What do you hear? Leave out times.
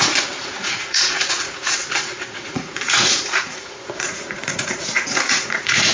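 Origami paper rustling and crackling in short, irregular crinkles as it is folded and creased by hand during a squash fold.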